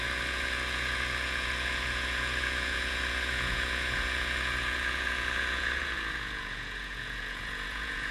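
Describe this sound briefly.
Paramotor engine and propeller running steadily in flight.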